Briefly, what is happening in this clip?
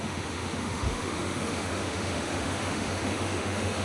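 Swollen, muddy river rushing steadily, its flow raised by heavy rain upstream.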